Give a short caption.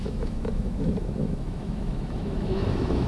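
Car driving on a highway, heard from inside the cabin: a steady low engine and tyre rumble, with road and wind noise swelling at times. The sound drops away abruptly for a moment a few times.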